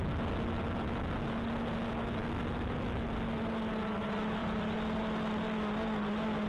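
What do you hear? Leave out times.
A multirotor drone's electric motors and propellers humming steadily, heard from the camera on the drone itself.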